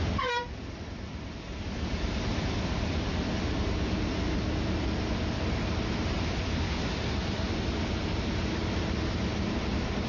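Steady rush of heavy rain and road noise inside a bus cab at speed, with one short horn blast about half a second in. The noise drops briefly after the horn, then holds steady.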